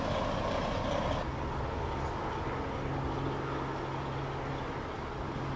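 A steady rushing noise cuts off about a second in and gives way to the steady low hum of an idling fire engine.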